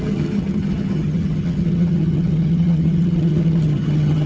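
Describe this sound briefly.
Cabin noise inside a Boeing 737-800 taxiing after landing: a steady low rumble from its CFM56-7B engines at idle and the rolling airframe.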